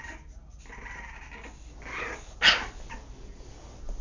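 Bulldog growling in rasping, breathy spells, with one short, sharp, loud outburst about two and a half seconds in.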